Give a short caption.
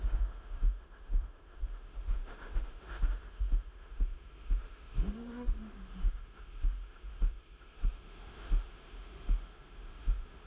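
Surf and whitewater washing around a board.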